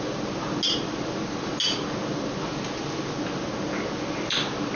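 Small glasses clinking lightly in a toast: two short, sharp clinks about a second apart, then a single quieter tick near the end, over quiet room tone.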